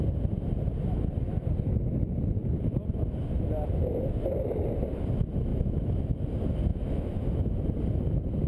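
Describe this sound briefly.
Loud, steady wind rush on the microphone from the airflow of a paraglider in flight, with a few swells in its pitch.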